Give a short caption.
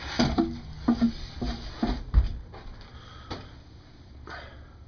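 Scattered light knocks and clicks with a few low thumps.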